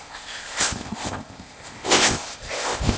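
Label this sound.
cushions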